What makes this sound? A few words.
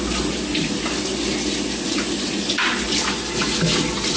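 water tap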